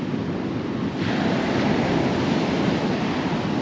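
Waves breaking on the shore, a louder wash of surf rising about a second in, with wind buffeting the microphone.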